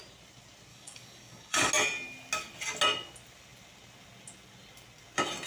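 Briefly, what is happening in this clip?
Metal slotted spatula scraping and clinking against a stainless steel frying pan in three short bursts while a fried fish patty is turned and lifted out of the oil.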